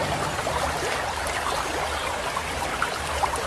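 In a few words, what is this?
water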